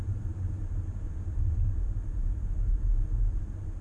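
Low, steady rumble inside the cabin of a 2017 Bentley Bentayga driving at speed: its twin-turbocharged 6.0-litre W12 engine and road noise.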